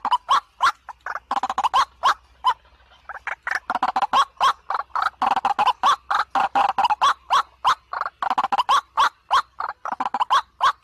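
White-breasted waterhen (ruwak-ruwak) calling: a rapid run of short, sharp call notes, about four a second, broken by a couple of brief pauses.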